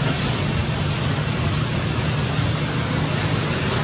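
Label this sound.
engine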